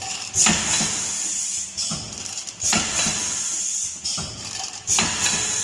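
Liquid pouch packing machine running in its cycle. Three times, roughly every two and a quarter seconds, comes a sudden clack with a burst of hiss, each followed by a quieter mechanical run that fades before the next stroke.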